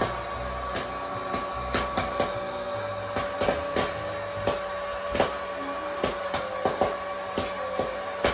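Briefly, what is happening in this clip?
Hot-air popcorn popper running: its fan makes a steady whirring hum with a constant whine, while kernels pop as sharp clicks.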